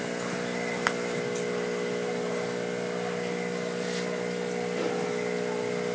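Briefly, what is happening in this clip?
Steady electric hum of an aquarium air pump driving a sponge filter.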